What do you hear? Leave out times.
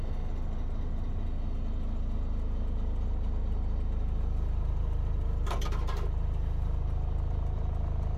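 Diesel engine of a Renault M180 Midliner truck idling steadily, heard from inside the cab as a constant low rumble.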